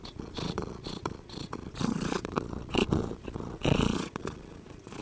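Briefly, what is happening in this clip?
Domestic cat purring steadily.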